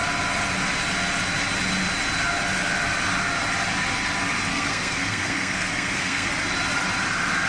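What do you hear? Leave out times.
Snack pellet production line machinery running steadily: a constant mechanical hum with several steady whining tones over it.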